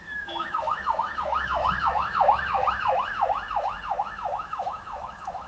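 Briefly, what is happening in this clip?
Emergency vehicle siren.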